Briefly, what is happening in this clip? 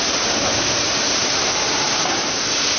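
Steady hiss of running machinery on a workshop floor, with a few light clicks.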